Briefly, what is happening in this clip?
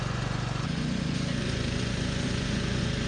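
Small gasoline engine of a Simpson PowerShot 3600 PSI pressure washer running steadily while the wand sprays water. Its carburetor main jet has just been cleaned to cure a surge at full throttle.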